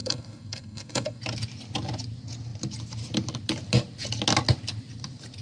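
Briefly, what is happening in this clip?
Light clicks and wooden taps as a grid of thin wooden divider strips is handled and pressed down into a shallow fabric-lined wooden tray.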